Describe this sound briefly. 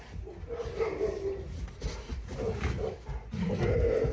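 Several large dogs moving and sniffing around a couch, making short low vocal sounds among the soft thumps of their paws and bodies.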